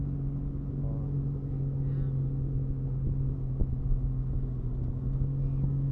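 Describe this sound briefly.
Boat motor running steadily.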